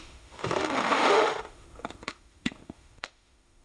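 Sharp pops of paintball markers firing during a game, five or so at irregular intervals, with a loud rustling burst of about a second near the start.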